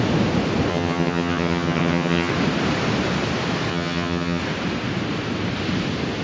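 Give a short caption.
Ocean waves breaking and whitewater washing up the beach.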